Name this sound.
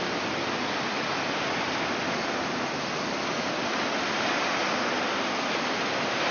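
sea waves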